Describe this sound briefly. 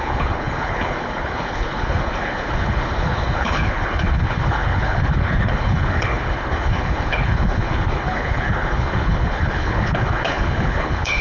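A steel spoon stirs soaked sago pearls and crushed roasted peanuts in a stainless steel pot, giving irregular clinks and scrapes of metal on metal.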